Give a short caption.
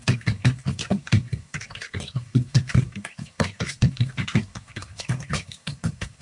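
Fingertips pressing and patting oiled yeast dough flat on a greased plate: a rapid, irregular run of soft taps and light sticky smacks.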